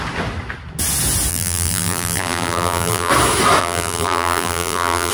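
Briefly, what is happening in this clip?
Paint spray gun spraying lacquer onto a wooden door.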